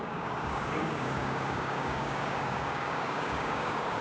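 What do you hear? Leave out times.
A string of cars pulling away one after another, their engines rising in pitch through the gears with tyre and road noise between. First a Porsche 911 convertible's flat-six pulls off, its tyres splashing through standing water.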